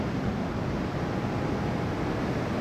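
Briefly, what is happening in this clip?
MTR M-Train running into an underground station behind platform screen doors: a steady rumble of wheels and traction motors as it slows to a stop.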